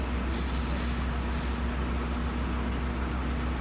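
Steady engine drone of a fire engine running its pump to feed the hose lines, a constant low hum, with a spell of hiss between about half a second and two seconds in.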